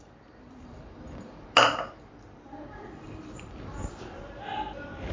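Diced carrots tipped from a bowl into water in a pressure cooker, splashing faintly, with one sharp clink against the pot about one and a half seconds in.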